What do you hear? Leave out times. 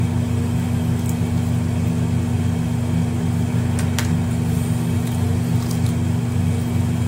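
Steady mechanical hum made of several low tones.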